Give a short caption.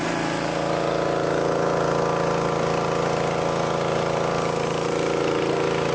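Petrol-engine-driven high-pressure breathing-air compressor running steadily under load, the small engine and the piston compressor chugging together at a constant speed while filling a cylinder.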